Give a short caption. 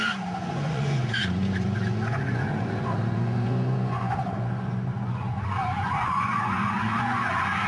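Nissan Silvia engines revving up and down over and over, with long, wavering tyre squeals as the cars slide hard through a cone course.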